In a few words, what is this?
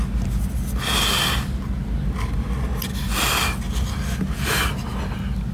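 carving knife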